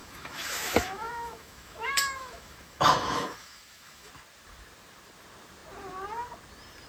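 Orange tabby cat meowing three times, faintly, through a closed glass door. A sharp click comes about half a second in and a short burst of noise a little past three seconds.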